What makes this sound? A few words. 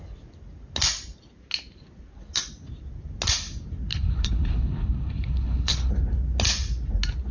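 folding knife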